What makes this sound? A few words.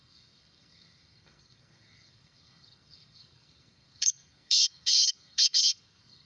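francolin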